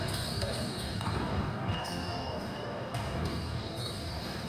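Basketball game play on a hardwood gym court: the ball bouncing and short, high squeaks of sneakers, over the steady rumble of a large hall.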